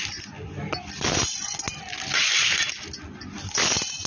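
Dry roasted sprouted wheat and ragi grains poured in several short pours into a stainless-steel mixer-grinder jar, rattling and pattering against the bare steel, with a few small clinks between pours.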